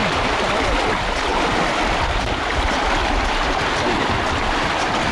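Small waves lapping and breaking on a pebbly shore, a steady wash of water, with wind rumbling on the microphone.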